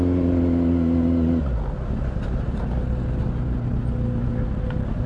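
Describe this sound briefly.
Motorcycle engine running while riding, heard from the bike itself.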